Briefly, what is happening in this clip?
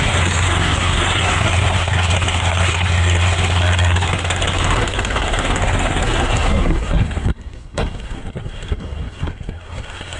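Robinson R22 helicopter running, its four-cylinder piston engine and turning rotor making a steady drone.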